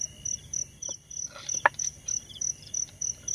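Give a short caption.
Night insects chirping.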